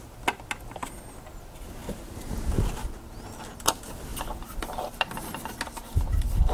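Scattered small clicks and taps of a screwdriver and hands working on the plastic print-head carriage of a 3D printer, with a few soft bumps near the end.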